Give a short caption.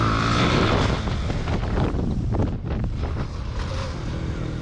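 Yamaha XTZ250's single-cylinder four-stroke engine running on the move, its pitch rising and falling repeatedly as the bike accelerates and eases off. Wind rushes over the helmet-mounted microphone.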